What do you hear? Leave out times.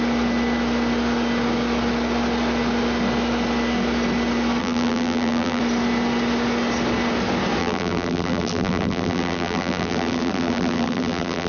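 Bobcat compact track loader's diesel engine running steadily with a constant hum as the machine carries a load of big square hay bales up a ramp onto a trailer.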